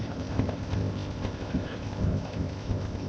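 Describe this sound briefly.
Wind rushing over the microphone and tyre noise from a road bicycle rolling along a paved path.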